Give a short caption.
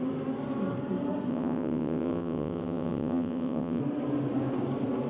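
Several DTM GT3 race cars' engines running at racing speed, their overlapping engine notes forming a loud, steady din.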